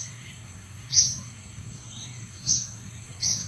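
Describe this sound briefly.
A bird calling over and over.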